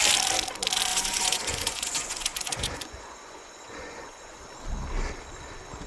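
A big-game multiplier fishing reel's drag buzzing as a hooked fish pulls line off it, a dense rapid clicking hiss for about three seconds, then quieter handling noise on the rod.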